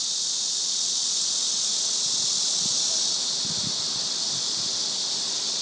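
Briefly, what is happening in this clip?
Steady, high-pitched insect chorus.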